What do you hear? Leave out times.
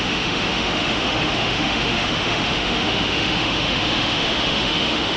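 Steady rushing and splashing of water in a flooded barge hold, from a pressure-hose jet washing down a sand pile and water gushing from a pipe outlet, over a steady low machine hum.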